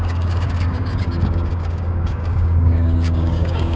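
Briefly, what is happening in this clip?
1.9-scale RC rock crawler reversing on granite: a faint electric motor whine, with scattered clicks and scrapes of its tyres and chassis on the rock, over a steady low rumble.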